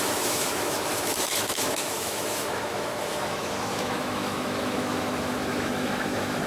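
Clear plastic sheeting crinkling in a short burst of crackles about one and a half seconds in, over a steady mechanical hum.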